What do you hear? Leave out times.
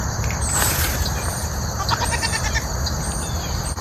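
Goats bleating now and then over a low, uneven rumble of wind on the microphone.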